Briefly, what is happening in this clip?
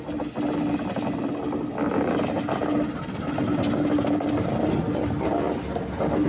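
KAI diesel locomotive passing at close range.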